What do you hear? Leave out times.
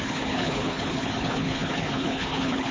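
Wheat thresher running at working speed, driven off the PTO shaft of a 1978 Fiat 480 diesel tractor: a loud, steady mechanical din of the threshing drum and the tractor's engine together.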